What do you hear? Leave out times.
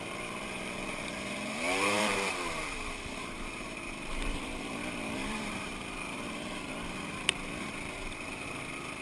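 Enduro dirt bike engine heard on board, revving up and down as the bike is ridden along a muddy trail.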